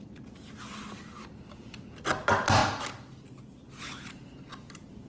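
Stampin' Up! Delicate Tag Topper punch cutting the end of a cardstock strip: two loud snaps about a third of a second apart, between soft rustles of the card against the punch.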